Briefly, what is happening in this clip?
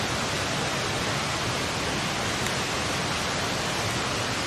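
A steady, even rushing noise that does not change.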